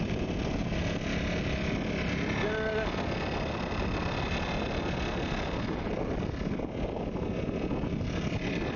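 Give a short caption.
Strong wind blowing across the microphone over a small portable generator running steadily, at an even level throughout.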